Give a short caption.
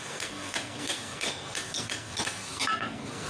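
Hand hammer striking a steel cleaver blade on a small anvil.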